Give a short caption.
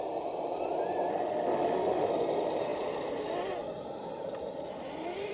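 An electric RC scale crawler's motor and geared drivetrain whine under load while climbing, the pitch rising and falling with the throttle.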